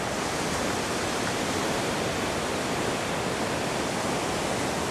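Ocean surf breaking and washing up the beach, a loud, steady rush of noise.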